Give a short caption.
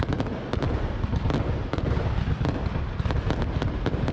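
Fireworks going off nonstop: a dense run of booms and crackles.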